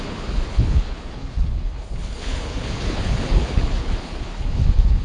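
Wind gusting across the microphone in uneven low rumbles, over a steady wash of surf on a stony beach.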